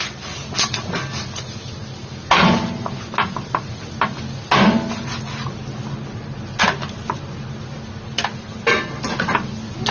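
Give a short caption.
Meat cleaver chopping raw chicken on a wooden cutting board.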